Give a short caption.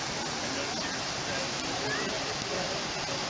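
Stone Mountain Falls, a waterfall sliding down a steep granite rock face, giving a steady, loud hiss of rushing water.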